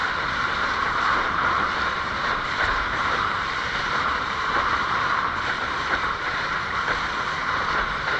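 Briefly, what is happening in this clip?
Water rushing and splashing along the hull of a Fanatic Ultra Cat windsurfing longboard as it sails through chop, a steady rush with no let-up.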